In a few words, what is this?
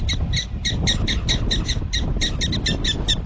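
prairie dog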